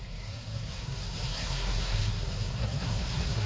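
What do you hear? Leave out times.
A passing motor vehicle.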